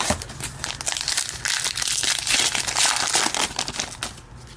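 Foil-lined wrapper of a hockey card pack being torn open and crinkled as the cards are pulled out. It makes a rapid crackling that dies down about four seconds in.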